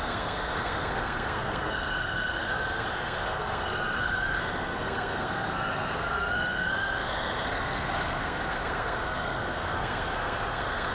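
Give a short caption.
Onboard sound of a Traxxas Slash 2WD RC truck at speed: a high electric-motor and gear whine climbs in pitch several times as it accelerates and breaks off when the throttle is released. Under it runs a steady rush of wind and tyres on the wet track.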